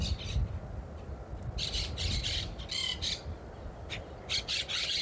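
Birds squawking in three bouts of harsh, rapid calls, over a low rumble underneath.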